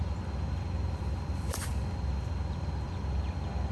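A 54-degree wedge striking a golf ball on a full approach shot: one sharp click a little under two seconds in.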